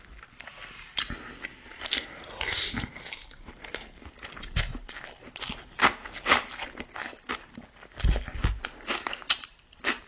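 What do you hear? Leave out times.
Close-miked chewing and wet mouth sounds of eating spiced rice, with a metal spoon scraping and clicking against a glass bowl as it scoops. Irregular crackly clicks throughout, with a few soft low thumps.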